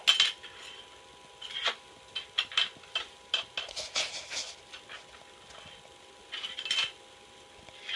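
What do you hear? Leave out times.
A cat batting a small spoon around a hardwood floor: irregular light clicks and clatters.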